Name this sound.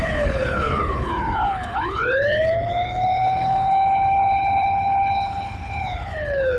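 fire engine siren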